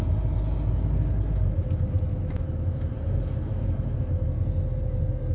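Motorhome engine and road rumble heard from inside the cab while driving, a steady low rumble with one engine tone that drops slightly about two seconds in.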